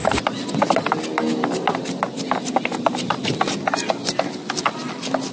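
Knife slicing a peeled bamboo shoot by hand: a string of sharp, irregular clicks, a few a second, as the blade cuts off thin pieces.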